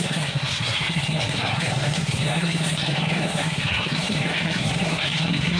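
An engine idling steadily with a fast, even pulse, with indistinct voices of people talking in the background and an occasional sharp crack.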